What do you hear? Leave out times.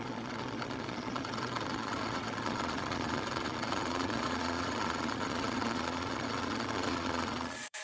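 Drill press running an end mill through a small metal part as the vise is fed in: a steady motor hum under a dense cutting noise.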